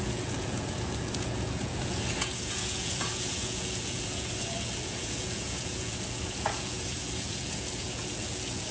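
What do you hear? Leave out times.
Food sizzling on a hot teppanyaki steel griddle: an egg and rice frying.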